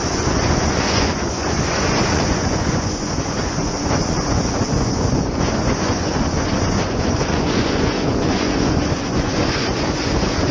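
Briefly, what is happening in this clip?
Motorcycle riding at road speed, heard as heavy wind noise on a bike-mounted microphone. The engine's steady note runs underneath, drifting slightly lower and back up.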